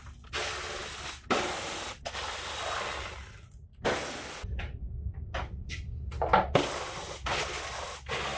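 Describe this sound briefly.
Plastic bodywork of a dirt bike being unbolted and pulled off.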